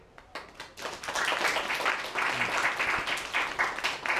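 A small audience applauding: a few scattered claps at first, swelling about a second in to steady clapping from many hands.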